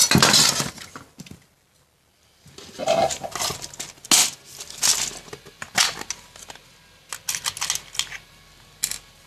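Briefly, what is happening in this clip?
Handling noise from a computer power supply being taken apart: its circuit board and steel case shifting, scraping and clinking, with sharp clicks and rustles in uneven bursts.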